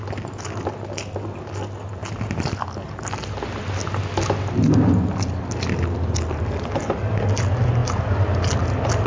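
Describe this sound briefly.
A person chewing and biting through a mouthful of rice and curry eaten by hand, with many sharp wet mouth clicks and smacks.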